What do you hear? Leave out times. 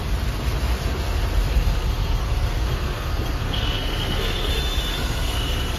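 Steady road and engine rumble inside a moving vehicle in traffic, with short horn toots from surrounding traffic several times.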